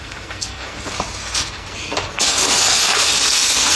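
A clear plastic bag being handled and crinkled, starting suddenly a little past halfway as a sustained crackly rustle, after a few faint clicks.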